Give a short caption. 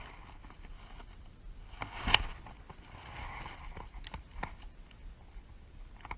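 Spinning rod and reel being worked through a cast: scattered clicks and handling rustles.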